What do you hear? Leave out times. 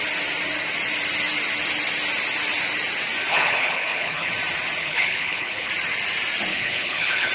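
Stainless steel automatic deep fryer machine running: a steady hiss with a low motor hum, and a few sharp clicks as control-panel buttons are pressed.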